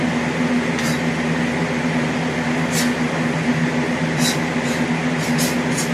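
A steady low electrical hum with room noise, broken by about seven short, sharp hissing swishes as a man throws fast kicks and strikes, clustered closer together in the second half.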